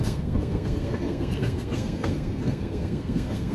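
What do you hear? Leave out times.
Pushpak Express passenger train running along the track, heard from on board: a steady rumble with wheels clicking over the rail joints.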